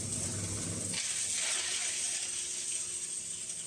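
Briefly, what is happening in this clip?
Electric-motor, belt-driven hammer mill grinding lumps of charcoal into powder.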